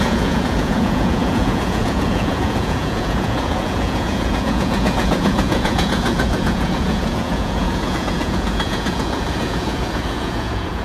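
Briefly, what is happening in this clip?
Cars of a Union Pacific manifest freight train rolling past.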